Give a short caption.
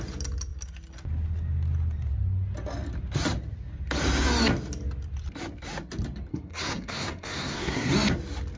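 Glue-pull dent puller being worked against a truck's quarter panel.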